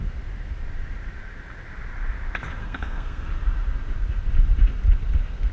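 A car driving past on the road, its noise swelling and then easing, over the low rumble and rubbing of a harness-mounted camera on a walking dog. A couple of sharp clicks come about two and a half seconds in.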